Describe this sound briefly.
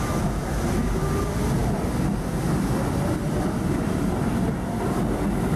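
R68 subway train pulling out of the station.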